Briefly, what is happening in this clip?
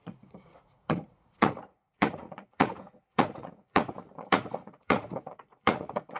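Batoning: a wooden baton strikes the spine of a fixed-blade bushcraft knife, driving it down through a piece of wood.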